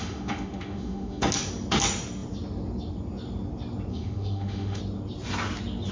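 A few light clicks and knocks of hands and tools working at the outboard's oil drain plug, two of them sharper about a second in, over a faint steady low hum.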